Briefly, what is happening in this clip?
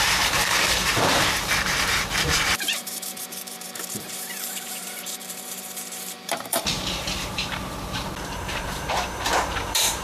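Kitchen handling sounds from a takoyaki pan on a gas stove as it is oiled and batter is poured in: scattered light knocks and clinks of the pan and utensils.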